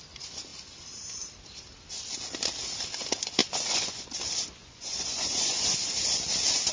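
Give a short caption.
Plastic packaging crinkling and rustling in the hands in uneven bursts, with sounds of tearing.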